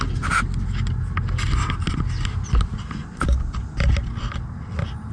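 Handling noises: scattered small clicks, taps and rustles, with a sharper knock about two and a half seconds in and a couple of low thumps shortly after.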